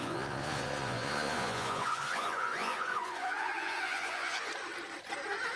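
Electric RC 6x6 truck driving hard through a flooded, muddy ditch: its motor whines, rising and falling with the throttle, over the steady churn and splash of six spinning tyres in the water.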